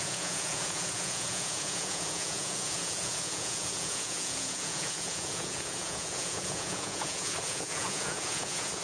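Steady, loud rush of wind buffeting the microphone together with churning water and spray from a boat's wake, picked up by a camera towed at water level.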